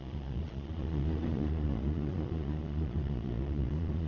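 Steady low rumble of a moving passenger train heard from inside the carriage, the wheels and running gear on the rails, getting a little louder about a second in.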